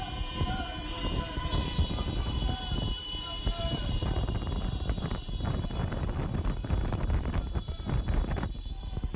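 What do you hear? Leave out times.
Car horns sounding in long held blasts, some overlapping, over shouting voices, car and motorcycle engines, and wind rushing on the microphone of a moving vehicle.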